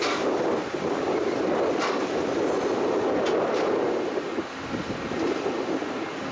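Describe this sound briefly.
Diesel engines and hydraulics of Caterpillar crawler excavators running steadily under load while they dig and load soil.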